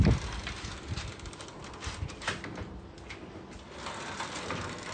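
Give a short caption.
A metal mesh security screen door rattling and clattering on its sliding track as it is handled and opened, with knocks and phone-handling noise.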